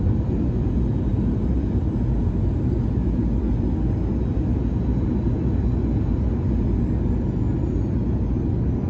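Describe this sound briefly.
Boeing 737-800 cabin noise in flight, heard from a window seat beside the wing: a steady, deep rumble of the CFM56-7B engine and airflow.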